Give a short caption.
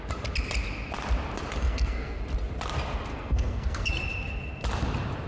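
Badminton rally in a large hall: a string of sharp racket hits on the shuttlecock, with shoes squeaking on the court floor and thudding footfalls.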